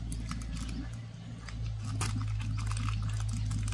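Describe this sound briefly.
Irregular crackling of a wrapper and chewing as a bread roll is eaten, over a steady low hum.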